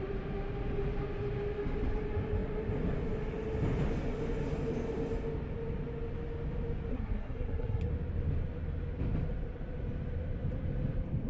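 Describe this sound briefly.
81-717 metro car's traction motors whining as the train pulls away and accelerates.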